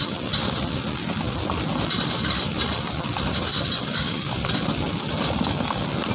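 Dry moulded cement crumbling as hands squeeze and crush it, with a gritty hiss of powder sifting down into a metal bowl. Small sharp snaps come through it, the clearest about five and a half seconds in.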